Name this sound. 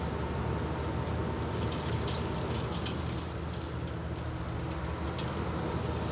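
gravel pouring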